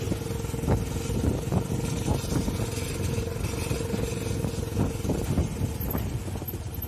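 Motorcycle engine running steadily while riding over a rough grass track, with frequent knocks and rattles throughout and a sharp click near the end.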